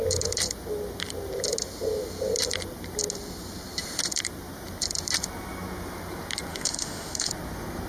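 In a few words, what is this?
dove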